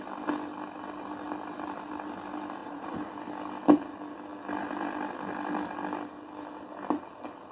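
Static from a homebuilt radio receiver's speaker over a steady low hum, as the RF tuner's capacitor is turned in search of a signal. A sharp click comes about three and a half seconds in, and a smaller one near the end.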